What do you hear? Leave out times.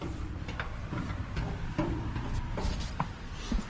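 Footsteps coming down a metal spiral staircase and onto the floor below.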